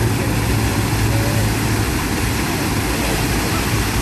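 Fountain water jets spraying and splashing down onto the paved basin, a steady rushing hiss. A low steady hum underneath fades out about halfway through.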